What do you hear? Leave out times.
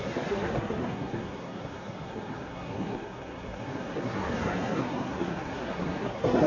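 Surf washing onto a sandy beach, waves breaking in swells, with wind on the microphone.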